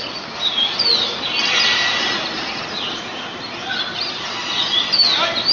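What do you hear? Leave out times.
Birds chirping over a steady background of outdoor noise.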